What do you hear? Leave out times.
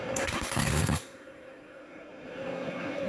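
MIG welding arc from a Multipro MIG-MAG 200G-SP welder striking short tack welds on thin steel plate. There are two short bursts of loud crackling sputter.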